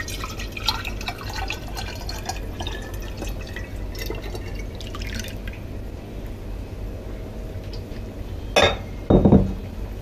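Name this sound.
liquid pouring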